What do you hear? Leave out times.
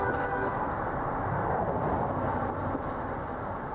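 Elevated subway train running over the steel viaduct directly overhead.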